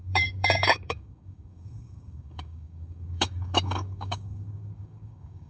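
Cut-crystal bonbonnières and their lids clinking glass on glass as they are handled, a lid fitted onto its footed dish. There is a quick cluster of clinks near the start, a single clink in the middle and a second cluster about three and a half seconds in.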